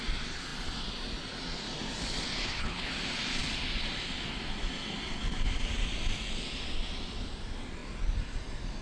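Ground fountain firework spraying sparks with a steady rushing hiss. A few sharp cracks come near the end.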